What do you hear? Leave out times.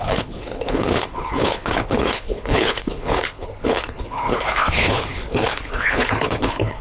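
Crunching and chewing of a mouthful of fried perilla seeds, flaxseeds and pumpkin seeds in chili crisp: a steady run of sharp, crisp crackles with each bite and chew.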